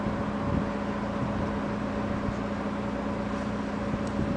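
Steady low mechanical hum over an even hiss, with a few faint ticks near the end.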